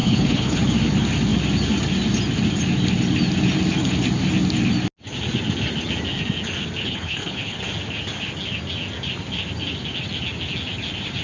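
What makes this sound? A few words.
dump truck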